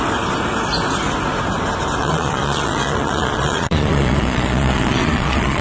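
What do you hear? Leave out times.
Outdoor street ambience.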